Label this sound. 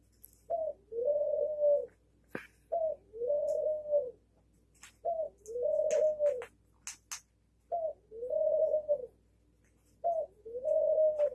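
dove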